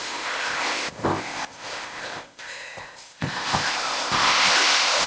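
Unfinished pine IKEA cabinet slid across a wooden floor in several pushes, a hissing scrape each time. It ends in a sharp knock as the cabinet comes to rest.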